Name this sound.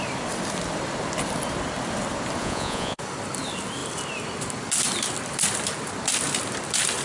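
twigs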